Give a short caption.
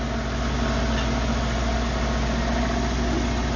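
Belt grinder running steadily while a steel knife blank cut from a lawnmower blade is pressed against the belt and ground: a continuous grinding noise over the steady hum of the grinder's electric motor.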